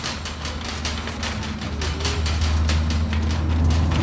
Rue Verheyden, Gare de l'Ouest, Molenbeek-Saint-Jean, Bruxelles - Weststation/Rue Verheyden-Trolley-Beat
Exploration of the street surface by walking around with a trolley, found in Rue Verheyden, near Weststation/Brussels
15 October 2016, 15:00